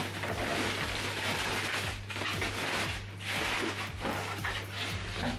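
Plastic and foam wrapping rustling and crinkling steadily as it is pulled off a subwoofer by hand, with scattered small ticks and scrapes.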